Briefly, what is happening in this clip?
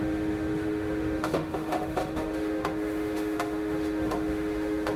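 A metal ladle clanking and scraping against a wok as a dish is stir-fried, a few sharp knocks spread through, over a steady mechanical hum.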